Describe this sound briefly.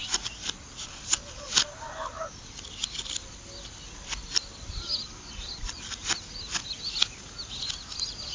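Many sharp clicks and snaps as green bananas are broken off their stalk.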